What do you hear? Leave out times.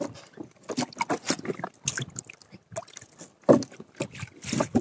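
Small waves slapping against the hull of an inflatable boat in irregular short splashes and taps.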